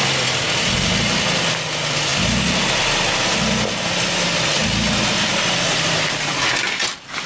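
Toyota Tacoma pickup's engine running at low speed, revving up in about five short surges as the truck crawls its front tire over wet rock ledges.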